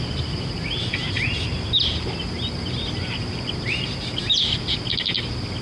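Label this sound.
birds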